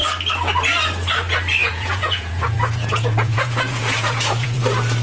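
Chickens clucking, many short calls overlapping throughout.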